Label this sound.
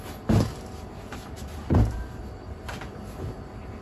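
pillow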